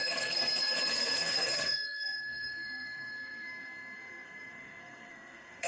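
Northern Electric Galion rotary desk telephone's bell ringer ringing on a ring cycle sent by a telephone analyzer. A ring of about two seconds dies away, there is a pause of about four seconds, and the next ring starts near the end. It shows the telephone rings in properly.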